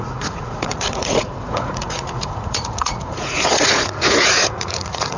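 Steel tape measure blade scraping and rattling as it is drawn out and hooked onto an excavator stick pin, with two sharp clicks about three seconds in.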